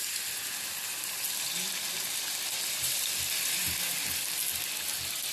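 Flour-and-sugar pitha dough balls deep-frying in hot oil in a pan, giving a steady sizzle with fine crackling.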